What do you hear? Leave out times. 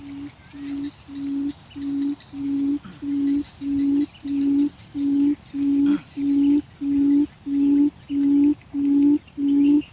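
Buttonquail call played on a loop as a trap lure.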